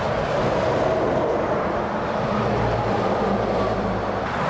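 Articulated lorries passing at motorway speed: steady tyre and road noise with the low drone of a diesel engine, which grows stronger about two seconds in as a lorry goes by.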